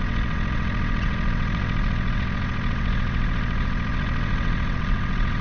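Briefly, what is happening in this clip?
A John Deere compact tractor's engine idling.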